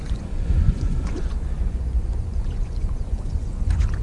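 Inflatable boat under way on calm lake water: a steady low rumble, with a few faint light splashes.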